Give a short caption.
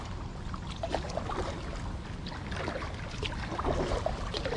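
Kayak pushing through a thick mat of floating water hyacinth.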